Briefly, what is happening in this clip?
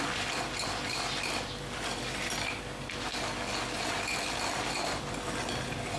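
Wire whisk stirring crushed Oreo cookies into whipped cream in a glass bowl: soft irregular scraping with light clicks of the metal tines against the glass.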